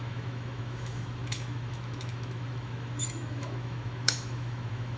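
A few sharp metal clinks, the loudest two about three and four seconds in, as a metal hand tool knocks against the conga drum's metal rim while the rawhide head is pulled and tensioned over it. A steady low hum runs underneath.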